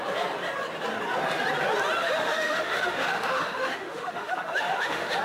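Studio audience laughing, many voices overlapping in a long, continuous wave of laughter.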